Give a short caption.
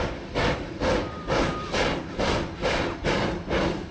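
Rio Grande Southern No. 20, a narrow-gauge steam locomotive, working under steam.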